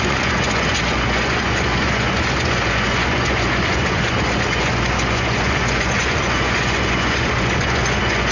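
Iseki Geas NTA343 tractor's engine running at a steady idle, cutting off suddenly near the end.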